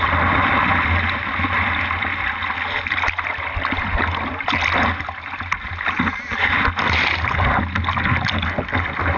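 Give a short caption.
Rushing whitewater hissing and splashing against the nose of a surfboard as it rides a broken wave, heard from a camera mounted on the board.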